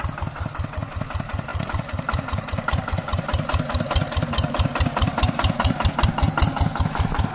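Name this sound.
walking tractor engine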